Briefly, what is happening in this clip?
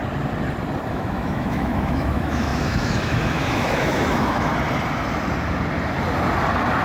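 Road traffic passing at a junction: engines and tyres of cars, vans and trucks.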